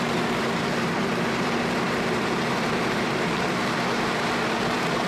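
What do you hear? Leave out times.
Engine-driven machinery running steadily, a loud even drone with a constant hum.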